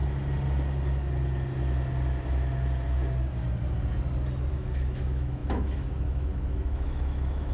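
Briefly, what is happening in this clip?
Heavy diesel engines of a tandem-axle dump truck and an asphalt paver running steadily while the truck raises its box to tip asphalt into the paver.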